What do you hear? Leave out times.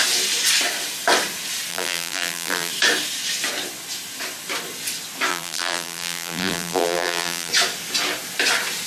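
Minced beef, diced potato and carrot sizzling in a wok while a wooden spatula scrapes and knocks against the pan in many quick strokes.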